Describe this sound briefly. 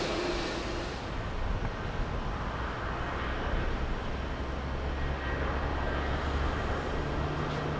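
Boeing 737 jet engines.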